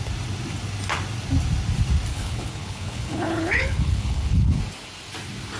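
Norwegian Forest Cat giving one short rising meow a little past the middle, during a play-wrestle with a hand, over low rubbing and scuffling noise from the tussle. A loud thump comes soon after the meow, and the scuffling stops there.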